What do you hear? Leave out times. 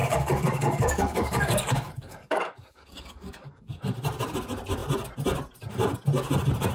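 Coping saw cutting out the waste between dovetails in a wooden board, sawing in short, quick strokes.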